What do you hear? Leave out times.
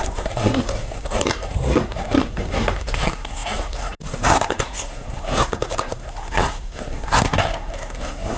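Close-miked biting and chewing of a chunk of white, frosty freezer ice: many crunches in quick succession, with short pauses between bites.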